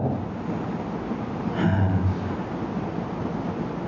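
Steady even hiss of background noise, with a brief faint voice about two seconds in.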